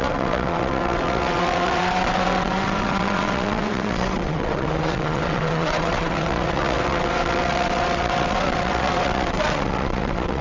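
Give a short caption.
Rally car engine running hard, heard inside the cabin.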